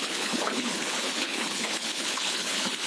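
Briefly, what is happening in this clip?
Hail and heavy rain falling on a concrete yard: a steady dense hiss of rain, peppered with many small ticks of pellets striking the ground.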